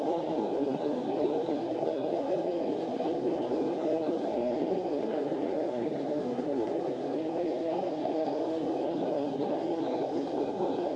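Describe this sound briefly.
Steady background hum and hiss at an even level, with no separate sounds standing out.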